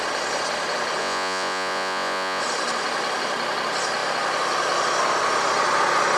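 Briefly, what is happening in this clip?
Radio-controlled Caterpillar model excavator working, a steady mechanical whine from its drive as it digs and swings.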